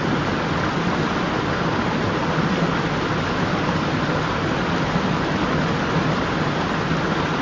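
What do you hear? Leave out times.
Mountain stream running over rocks.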